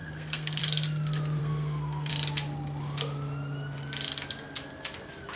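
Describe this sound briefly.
Socket ratchet clicking in short bursts as a rocker arm nut is turned down to take up pushrod slack.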